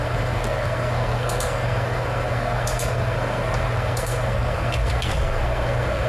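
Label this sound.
computer mouse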